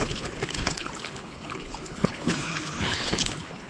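Irregular clicks and rustles from a freshly caught fish and fishing line being handled, over a low outdoor rumble.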